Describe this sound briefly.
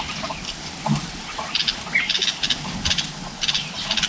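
Dry leaves and stems crackling and rustling in short clusters of ticks as a greater coucal moves through the leaves at the nest, with a few brief chirps from a bird.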